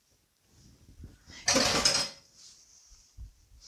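Liquid yeast mixture poured and scraped out of a glass bowl into a stainless-steel mixing bowl of flour. There is a short loud rush of noise about two seconds in and a low thump near the end.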